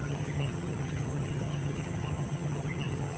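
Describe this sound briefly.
Insects chirring in a steady, high-pitched drone, with a few faint bird chirps and a low rumble underneath.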